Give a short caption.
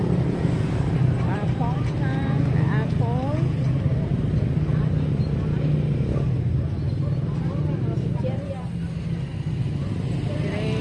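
An engine running steadily with a low hum, under scattered voices talking.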